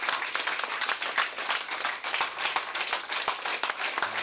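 Audience applauding: many people clapping their hands in a dense, continuous patter.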